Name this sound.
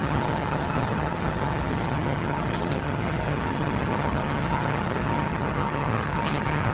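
jet engine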